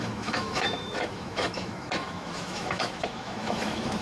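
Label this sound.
engine parts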